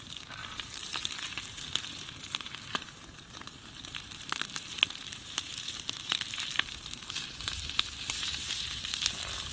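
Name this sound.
frying pan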